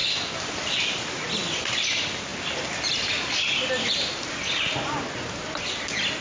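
Bird calls repeating every half second or so over a steady high whine, with a few sharp clicks. The sound cuts out for a moment near the end.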